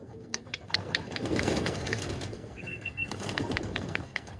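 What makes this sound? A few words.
pigeon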